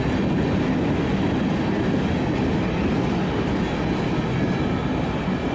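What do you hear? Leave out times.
Freight train's cars (covered hoppers, tank cars and boxcars) rolling past close by: a steady rumble of steel wheels on rail.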